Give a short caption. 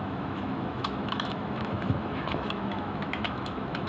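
Steady background hiss with small, irregular clicks and ticks scattered through it.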